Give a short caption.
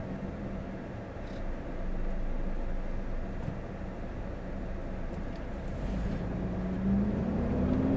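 Vehicle's own engine and road noise heard from inside the cab while driving slowly in traffic.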